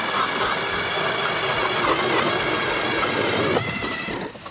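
40-volt lithium battery-powered electric ice auger drilling through lake ice: a steady electric motor whine over the grind of the blades cutting ice, falling away about four seconds in.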